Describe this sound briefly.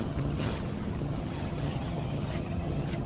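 Wind buffeting the microphone outdoors, over a low, steady engine hum.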